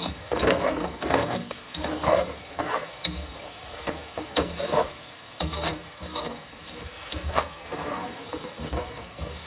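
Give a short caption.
Slotted spatula stirring and scraping chopped onion, green chilli and cashews frying in oil in a non-stick saucepan, irregular scrapes and light taps over a faint sizzle.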